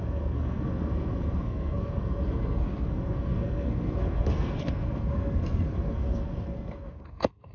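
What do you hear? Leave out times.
Steady low engine and road rumble inside a delivery truck's cab while driving.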